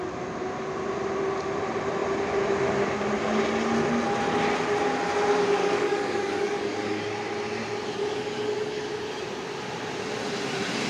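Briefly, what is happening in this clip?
PKP EP07 electric locomotive passing along a platform, hauling a train of passenger coaches. A whine slowly falls in pitch as the locomotive goes by.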